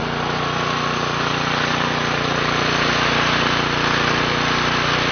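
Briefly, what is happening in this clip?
Cub Cadet 2X two-stage snowblower's engine running steadily while the machine clears snow, its pitch shifting slightly a couple of times.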